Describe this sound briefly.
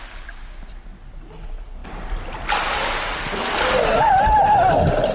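Pool water splashing and sloshing as a swimmer thrashes through it with arm strokes and kicks.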